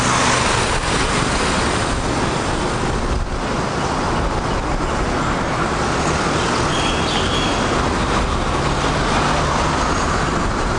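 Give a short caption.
Road traffic noise: a steady rumble of engines and tyres, swelling as cars pass close by.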